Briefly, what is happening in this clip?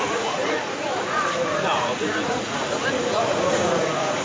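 A steady hiss of water spray from float-mounted fire-hose nozzles, under the chatter of several onlookers' voices.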